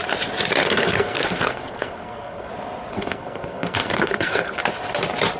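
A folded paper instruction manual rustling and crinkling as it is handled and unfolded, in two spells with a quieter lull of about two seconds between.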